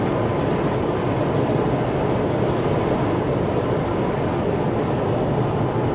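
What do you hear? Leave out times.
Steady hum of a car driving: engine and road noise with no sharp impacts.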